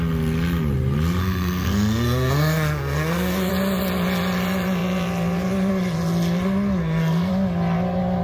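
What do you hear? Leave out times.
Turbocharged Can-Am side-by-side engine running at low speed.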